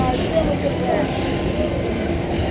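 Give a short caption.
Scattered voices of a dragon boat crew calling and chatting over a steady low rumble of wind and water noise.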